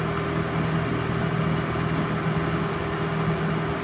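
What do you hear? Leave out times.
Film projector running: a steady motor hum and whir with no change.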